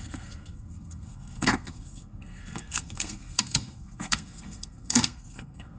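Irregular metallic clicks and clinks of a hand tool and terminal hardware as the bolt on a battery's negative terminal is loosened and the ground cable is worked off the post, with a few louder sharp strikes among them.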